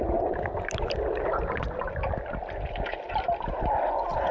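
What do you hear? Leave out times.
Water gurgling and sloshing as picked up by a camera held underwater in the sea, muffled.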